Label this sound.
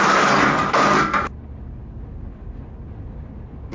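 door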